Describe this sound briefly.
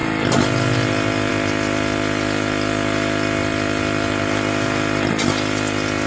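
Pressure washer running steadily, with a few brief knocks through it.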